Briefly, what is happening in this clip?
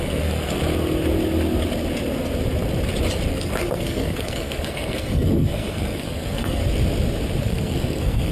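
Downhill mountain bike descent heard from a helmet camera: wind buffeting the microphone over the tyres rolling and the bike rattling across a rocky dirt trail, with scattered clicks and knocks.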